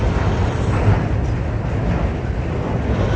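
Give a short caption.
Freight train of enclosed autorack cars rolling past close by: a steady rumble and clatter of steel wheels on rail.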